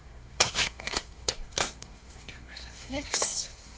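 A handful of sharp clicks and knocks from a stamp pad being snapped shut and lifted off a hard work table, spread over about a second.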